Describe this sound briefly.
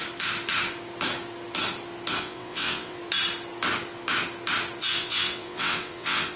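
Hand hammer blows on red-hot steel on an anvil, forging a draft horseshoe.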